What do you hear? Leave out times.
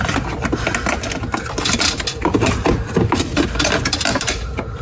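Irregular clicks and light knocks of hard plastic as a black plastic cowl trim panel under the windshield is handled and pressed back into place by hand.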